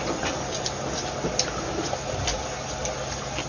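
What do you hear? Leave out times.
Close-miked eating sounds of people chewing hamburgers: scattered short, sharp mouth clicks and smacks over a steady low electrical hum and high hiss.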